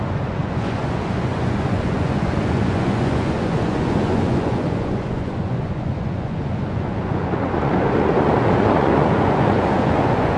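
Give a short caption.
Waves washing on the shore, with wind blowing across the microphone.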